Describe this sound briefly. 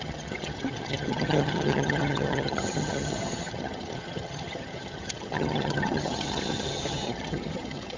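Scuba diver breathing through a regulator underwater.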